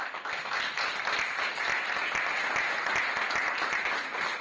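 Audience applauding, many hands clapping; it starts abruptly and holds steady.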